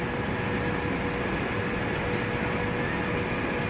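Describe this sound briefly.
Cement plant conveyor with material dropping from a chute onto it, running as a steady, dense rumble with a constant hum through it.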